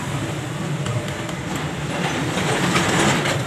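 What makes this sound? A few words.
vehicle engine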